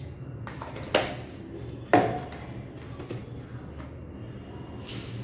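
A few sharp knocks of kitchen utensils, the loudest about two seconds in, over a steady low hum.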